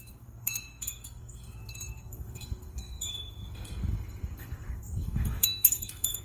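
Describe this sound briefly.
Glass wind chimes, rings and discs of glass on copper wire, clinking against each other in the breeze.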